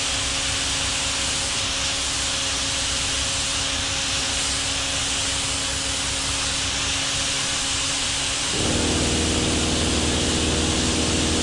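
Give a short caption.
Steady hiss of rushing air in a spray-painting booth.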